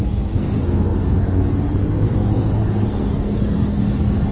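Heavy tow truck's engine idling steadily, with wind rumbling on the microphone.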